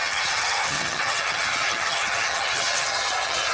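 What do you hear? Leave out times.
Steam locomotive, a vintage 4-4-0, working as it pulls its passenger train past, with wind buffeting the microphone.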